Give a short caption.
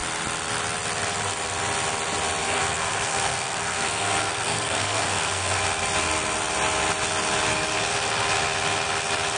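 Electric power drill boring upward into a concrete ceiling slab.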